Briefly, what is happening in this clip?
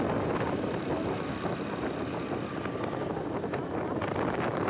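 Steady road and engine noise of a moving vehicle heard from inside, with wind rushing past the open window.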